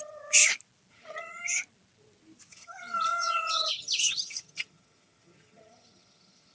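Calico cat meowing three times: a short rising meow, another short one, then a longer meow about three seconds in. Short hissing sounds come between the calls.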